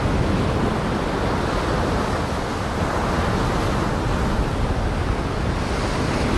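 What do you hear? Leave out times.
Heavy storm surf breaking and washing ashore, with wind.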